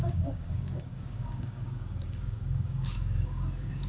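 Computer mouse clicking, in quick pairs spread every half second to second, over a faint low steady hum.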